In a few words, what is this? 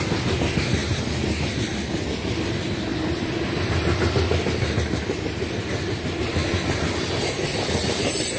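freight train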